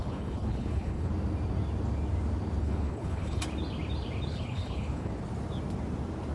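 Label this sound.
bird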